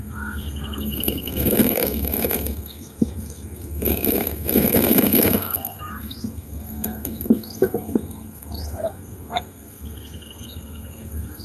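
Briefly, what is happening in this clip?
Outdoor ambience of birds calling with many short, falling chirps.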